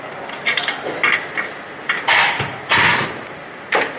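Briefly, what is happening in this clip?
Glass bottles clinking and knocking as they are handled and capped on a glass bottle capping machine, with a few louder short bursts from the capping strokes.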